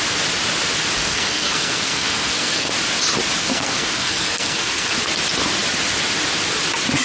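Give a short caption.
A steady, even hiss.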